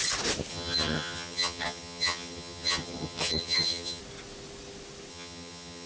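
Failing 2.5-inch portable hard drive making faint, irregular ticking clicks like a floppy drive stepping, for about the first four seconds, over a faint steady hum. The clicking is the sign of a drive in failure.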